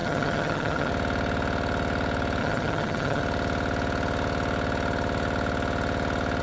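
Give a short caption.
Kerrick pressure washer's single-cylinder diesel engine running steadily at an even speed, no longer stalling now that it has been repaired.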